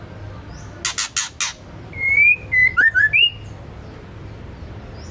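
Female white-rumped shama calling: four harsh, scratchy notes about a second in, followed by a short phrase of clear whistles and quick slurred notes.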